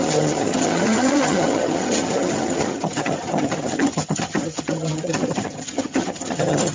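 Sheets of printed paper being handled, sorted and stacked on a table: a run of rustles and light taps.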